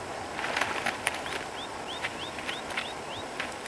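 Rustling and light knocks close by as a freshly landed red horse sucker and the rod are handled in the grass, over the steady rush of the river. A bird calls a quick run of about seven short chirps in the middle.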